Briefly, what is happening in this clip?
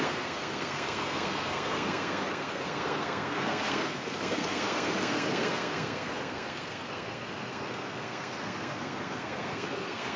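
Small sea waves washing onto a sandy beach: a steady surf hiss.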